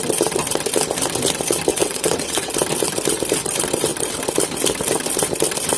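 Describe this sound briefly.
Straight-stitch sewing machine (a Turkish 'kara makine') running fast for free-motion embroidery, the needle stitching in a rapid even rattle.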